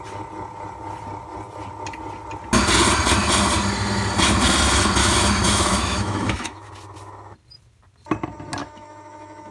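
Wood lathe running with a wild olive bowl spinning on it. About two and a half seconds in, a hand-held tool is pressed into the inside of the spinning bowl, giving a loud rough scraping noise for about four seconds. Once the tool comes off, there are a couple of sharp knocks and the steady lathe hum carries on.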